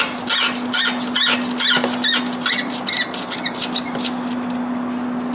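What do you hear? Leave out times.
Torx T30 hand tool undoing the screws that hold the throttle body to the inlet manifold, clicking in two runs of quick, evenly spaced strokes.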